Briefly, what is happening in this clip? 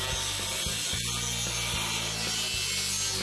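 Angle grinder with a cut-off disc cutting steel plate: a rough, hissing grind that swells and eases several times.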